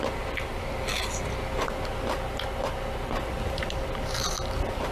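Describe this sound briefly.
A person chewing and biting food close to the microphone: faint, scattered crisp crunches and mouth clicks.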